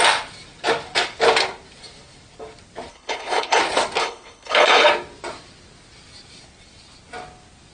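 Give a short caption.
Rusty sheet-metal dash housing of an Allis-Chalmers WD45 tractor being worked loose by hand and lifted off. It knocks, scrapes and rattles.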